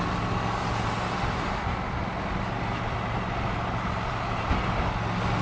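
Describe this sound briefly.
Honda NC750X's parallel-twin engine running under way at town speed, heard from the bike with road and wind noise, the engine note stepping a few times.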